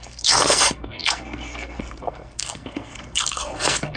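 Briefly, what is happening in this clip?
Close-miked noodle slurping.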